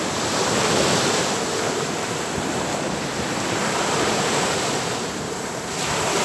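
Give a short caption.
Sea waves breaking and washing up a sandy beach.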